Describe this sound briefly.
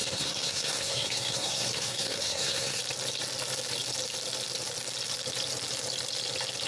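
Ribeye steak sizzling in melted butter in a frying pan: a steady hiss as the butter is spooned over the meat to baste it.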